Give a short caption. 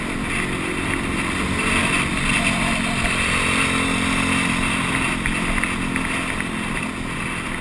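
Motorcycle engine running under way, with wind and road noise on the microphone.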